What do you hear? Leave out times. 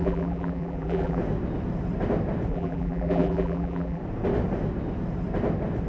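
JR West 225 series train running over a steel railway bridge.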